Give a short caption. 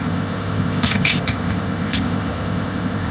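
Excavator diesel engine idling steadily, with scattered sharp metal clinks from steel shackles and wire-rope sling hardware being hooked onto the bucket's lifting hook.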